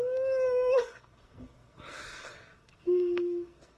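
A young woman's wordless vocalising: a held note about a second long, a breath, then a shorter, lower hummed note near the end.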